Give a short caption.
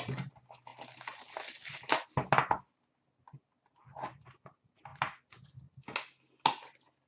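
Hands unwrapping and opening a metal Upper Deck The Cup hockey card tin: irregular bursts of crinkling, tearing packaging with short clicks and knocks from the tin.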